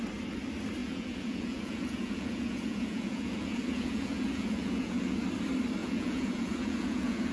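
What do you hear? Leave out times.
Container freight train's flat wagons rolling past on the rails, a steady rumble.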